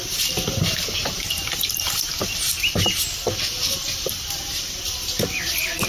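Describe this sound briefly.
Kitchen knife cutting pumpkin into chunks held in the hand: irregular sharp clicks of the blade through the flesh, with small splashes as pieces drop into a plastic bowl of water.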